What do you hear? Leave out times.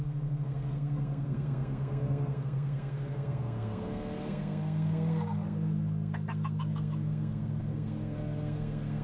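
Turbocharged Nissan 200SX S14 running at road speed.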